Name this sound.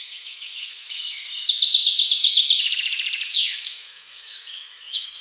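songbird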